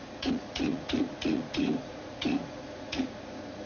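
CNC wood router's stepper motors jogging the spindle in short moves: about eight brief motor buzzes in the first three and a half seconds, as the cutter is brought to the centre of the workpiece for zeroing.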